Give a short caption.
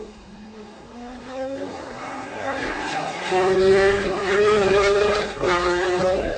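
Racing motorcycle engines at high revs, the pitch climbing as they accelerate and dropping as each bike passes.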